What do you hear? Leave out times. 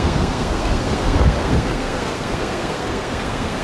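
Surf breaking and washing up the shore in a steady rushing wash.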